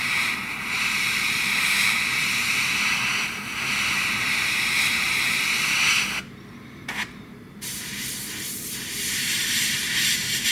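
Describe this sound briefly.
Gravity-feed airbrush spraying paint.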